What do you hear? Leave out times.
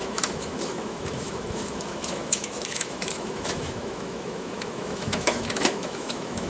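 Scattered light clicks and taps of a tool against plastic and metal parts inside an opened laser printer, around the pickup roller, over a steady low hum.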